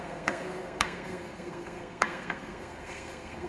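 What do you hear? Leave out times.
Chalk tapping and clicking against a chalkboard as words are written: about nine sharp, faint taps at irregular intervals.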